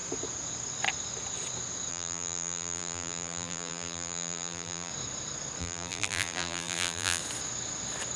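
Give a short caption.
A steady high-pitched insect drone runs throughout, broken by bursts of rustling and crinkling from hands handling paper and packaging.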